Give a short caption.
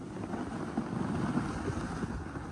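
Edges scraping and hissing across groomed snow in two long swells, one for each turn on the descent, over a steady rush of wind on the microphone.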